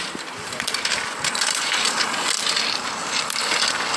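Skate roller skis rolling on asphalt with a steady wheel hiss, and the ski poles' tips striking the tarmac in sharp clicks about once a second as the skier poles past.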